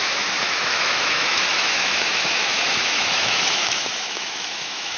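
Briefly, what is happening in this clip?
Heavy rain falling steadily.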